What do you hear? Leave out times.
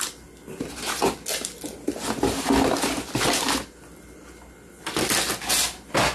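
Plastic bags and packaging crinkling and rustling in irregular spells as items are lifted out of a kitchen drawer, with a few sharp knocks of things being set down.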